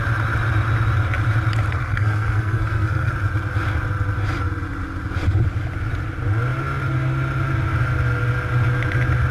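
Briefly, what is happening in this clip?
Snowmobile engine running under way.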